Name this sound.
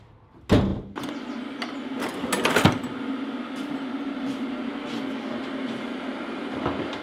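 hum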